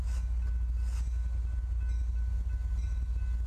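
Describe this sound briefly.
A Norfolk Southern local freight train led by an EMD GP59 diesel locomotive, its 12-cylinder 710 engine running with a loud, steady low rumble as the train approaches.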